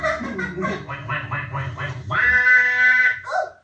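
Rag-doll puppet characters chattering in nonsense gibberish: a run of quick, short syllables, then one long held sound about two and a half seconds in and a short call just before the end.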